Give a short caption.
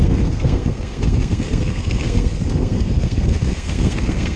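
Wind buffeting the microphone over the uneven rumble and rattle of a mountain bike riding fast over a bumpy grassy dirt track.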